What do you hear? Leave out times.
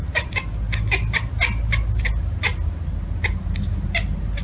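Long-haired cat chattering.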